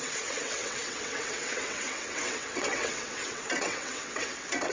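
Onion, tomato and ginger-garlic paste sizzling in hot oil in a metal pot while a metal spatula stirs it, with a few short scrapes against the pot in the second half. This is the masala being stir-fried (kosha) as the base for biryani.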